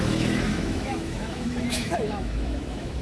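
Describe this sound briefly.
Street traffic: motor scooters and cars running past, with a steady engine rumble and voices mixed in.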